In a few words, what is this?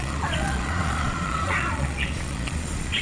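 chicken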